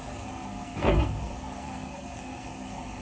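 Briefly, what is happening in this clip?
Water running steadily from a kitchen tap into a pot, with a few knocks from the pot and kitchenware being handled.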